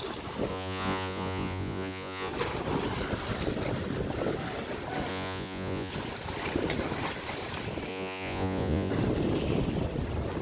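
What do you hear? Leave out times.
Wind buffeting the microphone over the steady wash of river waves breaking against a muddy bank.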